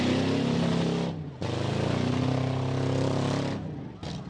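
Demolition derby pickup trucks' engines revving hard under load as they push and spin in the dirt. The sound drops out briefly about one and a half seconds in and again near the end.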